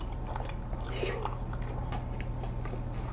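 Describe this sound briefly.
Ice cream cake being eaten with metal spoons: scattered soft mouth and chewing sounds and light clicks of spoons.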